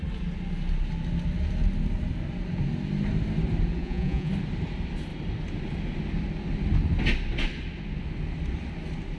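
Car driving slowly, heard from inside the cabin: a steady low engine and tyre rumble, with two short sharp noises close together about seven seconds in.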